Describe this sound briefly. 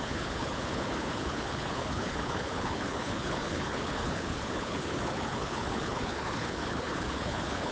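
Fast-flowing mountain stream rushing over rocks in a stone channel, a steady loud wash of water.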